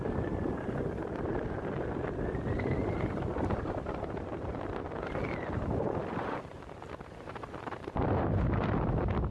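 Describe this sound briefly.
Wind rushing over the microphone.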